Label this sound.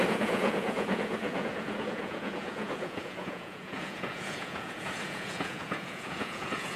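steam train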